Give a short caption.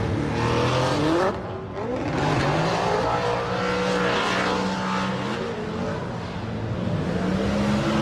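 Two drift cars in a tandem run, engines revving high and swinging up and down in pitch as they slide through the corners, over a constant tyre squeal.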